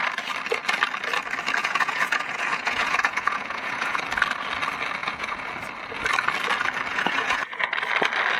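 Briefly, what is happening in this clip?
Battery-powered toy remote-control car driving: its small electric motor and plastic gears whirring, with the wheels grinding over rough concrete.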